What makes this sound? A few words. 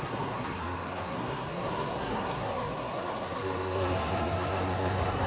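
sewing machine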